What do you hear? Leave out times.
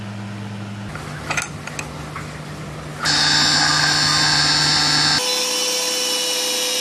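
Small bench drill press running, with a steady motor whine.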